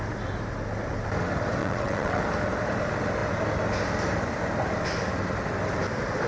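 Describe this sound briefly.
Steady traffic noise on a flooded street, with vehicle engines running.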